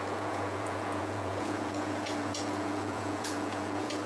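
Wire whisk stirring melting chocolate and butter in a stainless steel bowl over a water bath, its wires ticking lightly against the metal a few times in the second half, over the steady hum of an induction hob's cooling fan.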